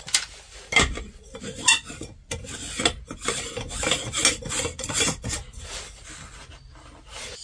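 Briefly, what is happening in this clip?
Stainless steel moka pot being handled and screwed together: a run of small metal clicks and scrapes.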